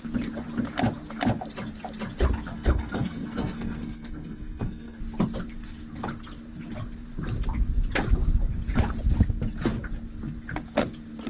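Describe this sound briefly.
Wind on the microphone and water lapping against a small boat, with scattered clicks and knocks from moving about on board.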